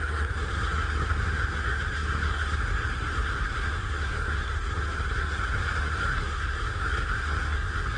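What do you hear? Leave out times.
Steady motor and propeller noise of the aircraft carrying the camera in flight, running at an even pitch with a constant rushing hiss.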